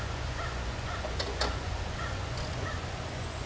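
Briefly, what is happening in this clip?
A few sharp metallic clicks and taps from a hand wrench on a Briggs and Stratton Classic push-mower engine as the loose spark plug is seated, over a low steady hum.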